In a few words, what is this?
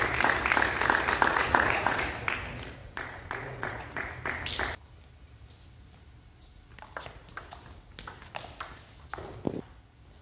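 clapping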